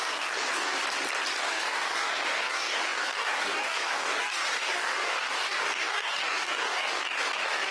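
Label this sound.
applause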